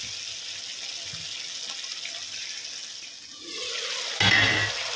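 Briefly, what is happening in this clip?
Mutton frying in a pan for kosha.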